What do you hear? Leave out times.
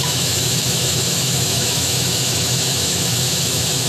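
Sliced onions and whole spices sizzling in hot oil in an aluminium pot as a perforated spatula stirs and scrapes them.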